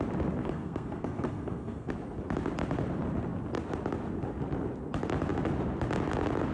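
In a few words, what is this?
fireworks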